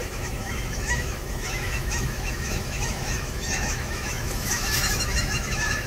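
A flock of Canada geese honking, many short calls scattered and overlapping throughout.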